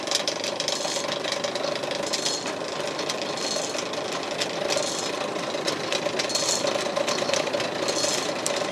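Hand-cranked forge blower running steadily with a constant whine, its whirr brightening a little more than once a second with the turns of the crank, as it blows air into the coal fire to bring a steel bar up to forging heat.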